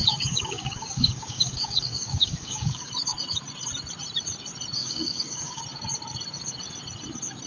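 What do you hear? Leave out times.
Steady, high-pitched drone of insects, with scattered faint bird chirps and a few low bumps.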